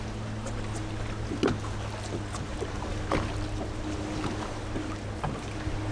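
Fishing boat's motor giving a steady low hum, with scattered light knocks and clicks; the sharpest knock comes about one and a half seconds in.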